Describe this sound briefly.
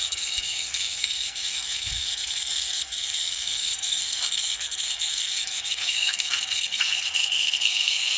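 Fine water spray hissing steadily as it falls through the leaves of a shrub and onto wet parrots. A few soft low bumps and faint clicks come through it.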